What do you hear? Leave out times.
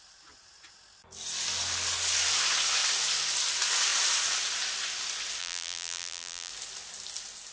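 Hot oil and fried onions poured from a frying pan onto a pot of mujaddara, sizzling loudly.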